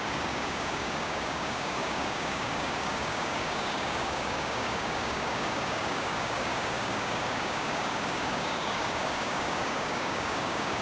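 Steady rushing of a river, an even wash of water noise that holds unchanged throughout.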